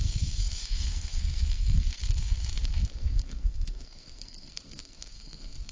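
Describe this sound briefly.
Brook trout fillets sizzling and crackling in a hot pan.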